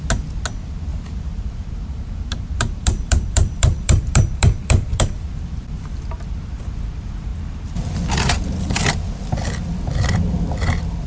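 Claw hammer striking a wood chisel, a couple of single taps and then a quick run of about ten strikes at roughly four a second, chipping rotted wood out of a window sill. Later a blade scrapes the soft rotted wood.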